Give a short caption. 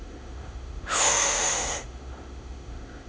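A woman breathing out hard from exertion during hip bridges.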